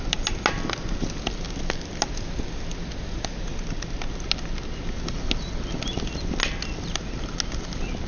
Buryanek State Recreation Area - Camp Fire
Recording of a camp fire at the campground in the Burynanek State Recreation area. A log is added to the fire about half way through the recording
South Dakota, United States